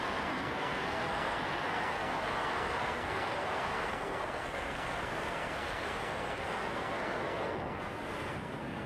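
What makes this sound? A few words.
wind noise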